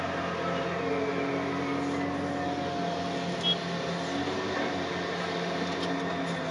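John Deere 800C LC excavator's diesel engine and hydraulics running steadily, heard from inside the cab while the operator swings and works the bucket, with a higher whine that rises and falls in pitch as the hydraulics take load. A short click about three and a half seconds in.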